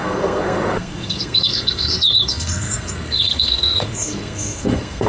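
A small songbird chirping: two runs of quick, high notes in the first half, after a brief hiss at the start, with a couple of faint knocks near the end.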